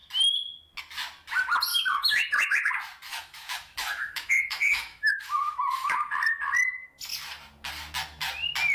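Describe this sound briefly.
White-rumped shama singing.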